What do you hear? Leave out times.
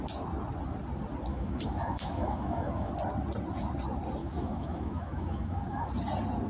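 A log being carried and set onto a frame of poles: shuffling steps on wood chips and handling noise over a steady low background, with scattered sharp clicks and snaps.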